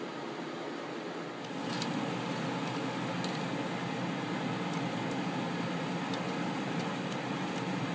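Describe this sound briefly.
Steady hum of projection-booth machinery and ventilation fans.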